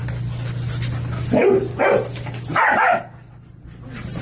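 Puppies barking: three loud barks, about a second and a half, two, and three seconds in, over a steady low hum.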